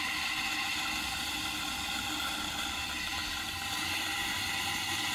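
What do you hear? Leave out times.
Atlas automatic stationary steam engine running, with steam hissing loudly out around its cylinder in a steady, whistling hiss.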